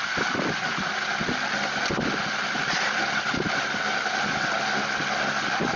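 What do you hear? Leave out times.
Wooden beehive boxes being lifted, shifted and set down on a truck tray.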